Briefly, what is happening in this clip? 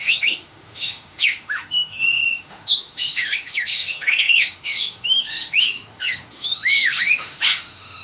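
Oriental magpie-robin (kacer) singing in a run of short, sharp calls and whistles.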